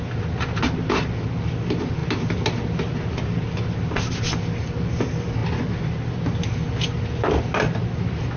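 Small clicks and taps of a screwdriver and laptop parts being handled, with two louder knocks, one about half a second in and one near the end, over a steady low hum.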